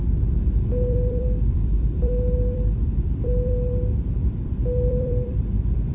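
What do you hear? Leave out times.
Cabin noise of a Boeing 737-800 on approach to landing: the steady, low rumble of its CFM56 turbofans and the airflow.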